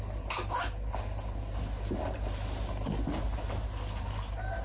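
Handling noises of a belt being put on over clothes: short scrapes and rustles about half a second in, then a couple of soft low bumps around three seconds in, over a steady low hum.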